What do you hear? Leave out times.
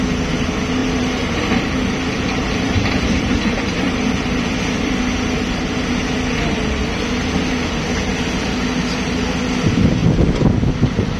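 Cat 320B excavator's diesel engine running steadily as it loads a dump truck, with soil and rock spilling into the steel truck bed.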